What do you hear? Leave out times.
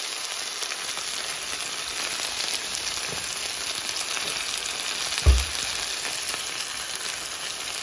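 Onions, tomato slices and grated carrots frying in olive oil in a frying pan, a steady sizzling hiss. Two short knocks cut through it.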